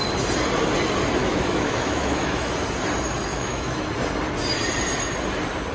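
New York City Subway R142-family train running along the far track, its wheels rumbling on the rails with faint squeals. The noise slowly fades.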